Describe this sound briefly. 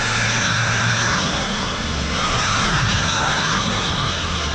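Land Rover Defender 90's 3.0 TDI diesel engine running under steady load as the truck crawls up out of deep mud, a continuous drone that shifts in pitch a couple of times.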